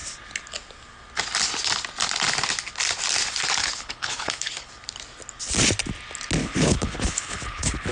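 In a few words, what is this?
handling noise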